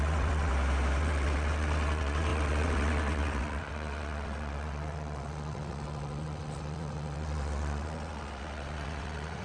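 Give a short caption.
Landini Legend 115 tractor's diesel engine running steadily under load as it pulls a tine cultivator through ploughed soil, growing louder as it comes close.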